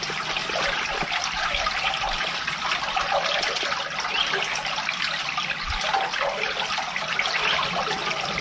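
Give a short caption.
Water draining steadily from a pool into an unclogged culvert pipe, a continuous trickling flow.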